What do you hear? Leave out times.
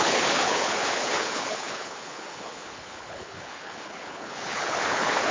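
Sea surf breaking on the shore.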